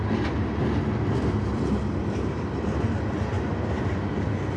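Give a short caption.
Freight cars of a manifest train rolling past: gondolas, a covered hopper and tank cars. The steel wheels make a steady rumble on the rails, with frequent clicks as they cross rail joints.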